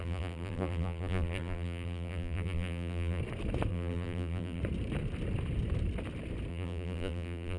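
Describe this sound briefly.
Mountain bike rolling down a rocky dirt singletrack: tyres crunching over dirt and stones with many small clicks and knocks from the bike rattling, and wind rumbling on the on-board camera's microphone.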